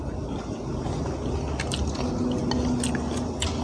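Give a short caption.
A person chewing a mouthful of pounded green mango salad (tam mamuang) close to the microphone, with scattered small clicking mouth sounds.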